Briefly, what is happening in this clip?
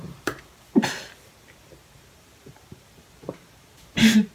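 A woman holding in a cough with her mouth shut: a few faint throat and breath noises.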